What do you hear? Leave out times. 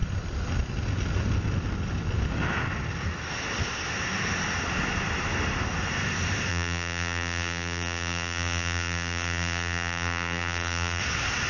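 Aircraft engine and propeller running with the slipstream rushing past the open jump door, heard from inside the cabin.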